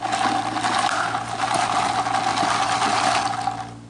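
Iced coffee being sucked up through a plastic straw: one continuous slurping sound of liquid and air, lasting about three and a half seconds, with a single sharp click about a second in.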